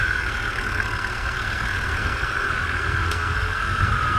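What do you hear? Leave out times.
Racing kart's engine running hard, heard from on board the kart, its pitch rising and falling as the kart accelerates and slows for the corners. Under it runs a steady low rumble.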